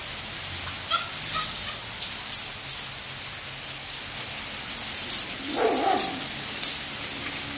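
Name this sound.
dog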